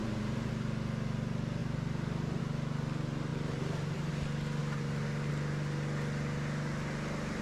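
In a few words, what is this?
boat engine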